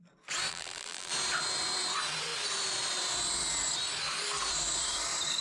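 Electric drill running at speed with a steady high whine, stopping briefly just after the start and starting again under half a second in.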